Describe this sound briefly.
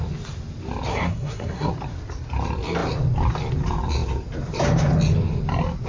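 Berkshire, Yorkshire and Duroc cross piglets squealing and grunting in many short, irregular calls as they are caught by the hind leg and loaded into a livestock trailer.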